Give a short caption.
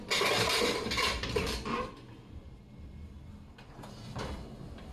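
Stainless steel dishes and lids clattering as they are handled in a dishwasher rack.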